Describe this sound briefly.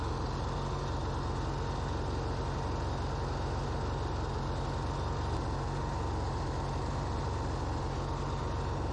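Riding lawn mower's small engine running steadily as the mower is driven, with a steady whine through it.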